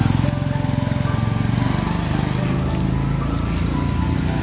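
Small motor scooter engine running as it rides past close by: a steady low drone.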